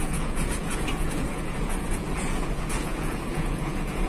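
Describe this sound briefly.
Executive coach driving at road speed, heard from inside the cabin near the front: a steady mix of engine, tyre and road noise with frequent light rattles and clicks.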